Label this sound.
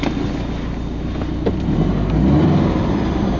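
car engine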